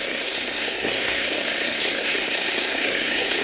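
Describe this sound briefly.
Small electric motor driving the Lego Technic 8258 crane truck's plastic gear train, a steady whir as the boom is raised and extended.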